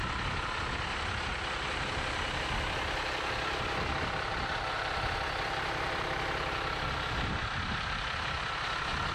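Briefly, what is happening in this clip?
Diesel bus engine idling steadily.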